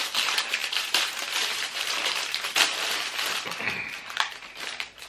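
Clear plastic cookie packaging crinkling and crackling as it is handled and opened to pull a cookie out.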